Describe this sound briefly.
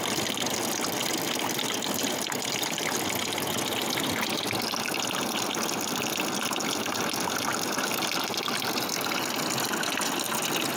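A thin stream of water falling into a shallow muddy pool and splashing steadily, with many small splashes and patters throughout.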